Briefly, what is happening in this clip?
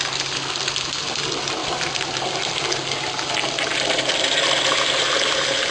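Rice and vermicelli sizzling in olive oil in a frying pan as they are stirred with a wooden spoon, with a few sharp clicks of the spoon against the pan.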